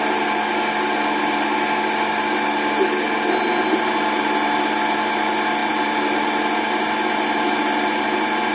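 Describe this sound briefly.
Intelitek Prolight CNC turning center cutting an aluminium workpiece.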